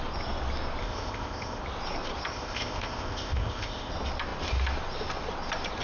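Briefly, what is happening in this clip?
Scattered metallic clicks and light knocks of gloved hands working a throttle body free from a V8's intake, with dull low thumps now and then, over a steady hiss.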